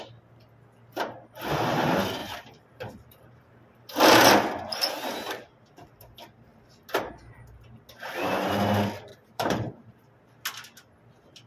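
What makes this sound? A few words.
power drill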